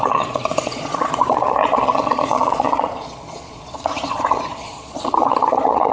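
Blowing through a drinking straw into a cup of watery red paint, a rapid bubbling in two long bouts with a brief burst between them.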